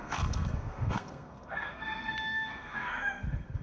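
A rooster crowing in the distance: one drawn-out call of about a second and a half in the middle. It follows two dull thumps near the start.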